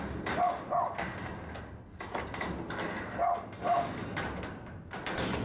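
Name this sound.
dog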